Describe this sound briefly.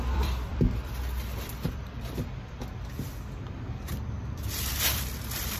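Items being handled and packed into a box.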